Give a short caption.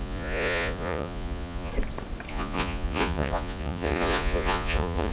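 A person eating spicy Shin Ramyun noodles and broth from a spoon.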